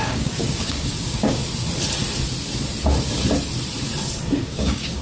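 Mustard seeds in hot oil in a kadai, with a faint sizzle and a few scattered sharp pops as the seeds begin to crackle.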